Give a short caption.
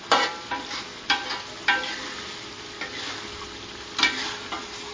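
Metal ladle stirring a thick simmering beef-and-coconut-milk sauce in an aluminium wok, scraping and knocking against the pan about a dozen times at an uneven pace, with a steady sizzle of the simmering sauce underneath.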